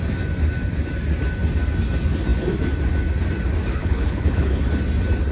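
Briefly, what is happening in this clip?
Freight train cars (covered hoppers, gondolas, boxcars) rolling past, a steady loud rumble of steel wheels on rail, with a thin steady high tone over it.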